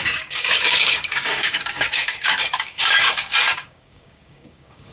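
Grey plastic model-kit sprues clattering and rustling as they are lifted and set aside, a run of quick light clicks that stops a little under four seconds in.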